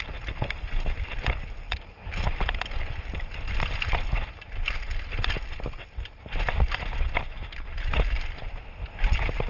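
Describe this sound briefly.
Mountain bike ridden fast down a dirt forest trail, heard from a chest-mounted camera: a steady rush and rumble of wind on the microphone and tyres on dirt, with frequent sharp knocks and rattles of the bike over bumps.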